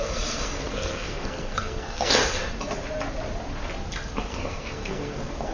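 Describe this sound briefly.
A hand squishing and mixing curd rice on a steel plate: soft wet squelches and scrapes.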